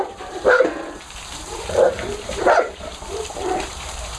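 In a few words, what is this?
dog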